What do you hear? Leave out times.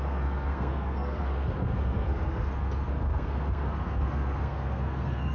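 Steady city background: an even low rumble and hiss of distant road traffic heard from high above.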